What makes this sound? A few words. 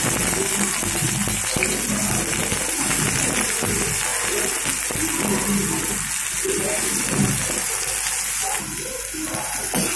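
frying onions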